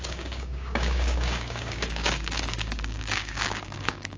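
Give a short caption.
Hands rummaging through packing paper and plastic-bagged toys in a cardboard shipping box: continuous crinkling and crumpling, broken by a few brief pauses.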